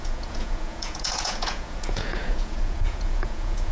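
Computer keyboard keystrokes as code is copied and pasted: scattered single key clicks, with a quick run of several about a second in.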